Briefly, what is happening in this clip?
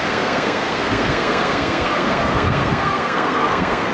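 Steady rushing outdoor wash of wind and air.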